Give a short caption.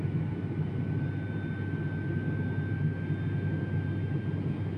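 Steady low drone of a turboprop airliner's engines and propellers heard inside the cabin.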